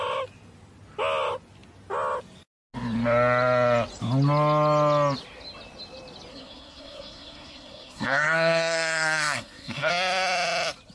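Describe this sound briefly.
Sheep bleating: five long, wavering bleats.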